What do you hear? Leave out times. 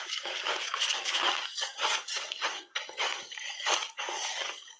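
A person biting into and chewing a mouthful of crunchy shaved ice, close up.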